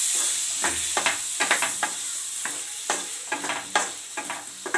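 A spatula stirs and scrapes vegetables coated in freshly added blended tomato around a non-stick kadai over a gas flame. The quick scraping strokes, about three a second, sit over a steady sizzle of the frying masala.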